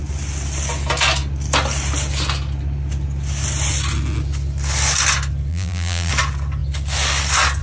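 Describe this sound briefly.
A broom sweeping fallen flower petals and grit across a gravel-surfaced path into a dustpan.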